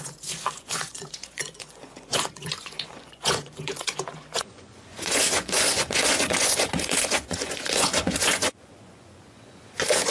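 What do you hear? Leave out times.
Hands squeezing, pressing and stretching slime, including bead-filled and foam-bead slime, making dense crackling and popping. It comes in several short runs with brief pauses between them.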